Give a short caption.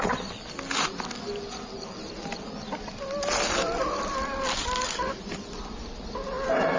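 Domestic hens clucking on and off, short scattered calls.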